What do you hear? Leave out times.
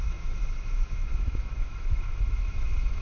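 Steady low rumble of the sportfishing boat's engine and wind on the microphone while it idles during the fight with a hooked fish.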